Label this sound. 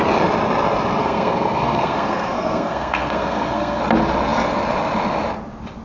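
blowtorch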